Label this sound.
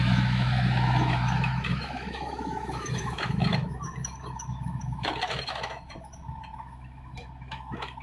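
excavator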